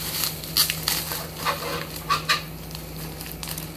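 Plastic bubble wrap being handled and pulled loose, crinkling with several short crackles.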